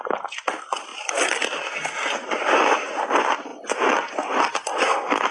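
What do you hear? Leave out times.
Shaved ice coated in powder being bitten and chewed close to the microphone: a dense, rapid, irregular crunching and crackling of ice breaking between the teeth.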